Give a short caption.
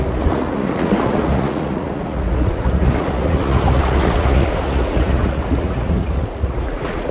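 Sea surf washing in and out in swells, with wind rumbling on the microphone.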